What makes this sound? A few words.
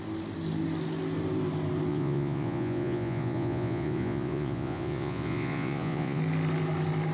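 engine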